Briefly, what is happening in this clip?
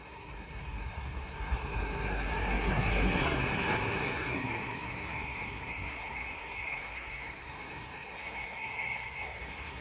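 Freight train passing through a station.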